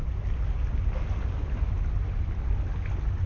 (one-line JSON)
{"title": "seaside sounds by the abandoned sanatorium, Heybeliada", "date": "2010-03-01 16:59:00", "description": "ambiance at the seaside by an abandoned sanatorium", "latitude": "40.87", "longitude": "29.09", "timezone": "Europe/Tallinn"}